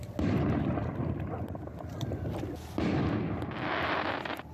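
Aerial fireworks bursting in the sky: a loud boom about half a second in, another about three seconds in followed by a fading hiss, and a third near the end.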